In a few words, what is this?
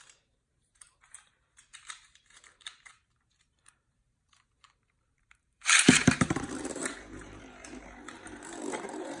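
spinning top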